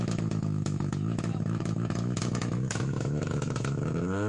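Rally car engine running steadily while the car sits stuck in a roadside ditch, with sharp clicks and clatter over it. Near the end the revs rise and fall twice as the car is pushed to get it out.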